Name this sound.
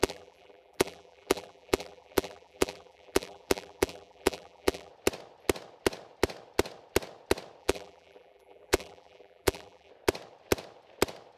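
rifle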